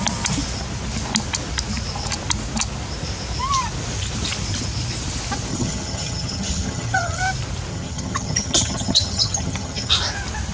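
Outdoor background with a few brief animal calls, one arched call and a doubled one later, over a low steady rumble. Scattered sharp clicks, the loudest sounds, come near the start and again about nine seconds in.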